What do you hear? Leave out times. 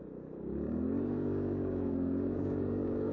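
Honda SH 350 scooter's single-cylinder engine, running low while the scooter slows through a turn.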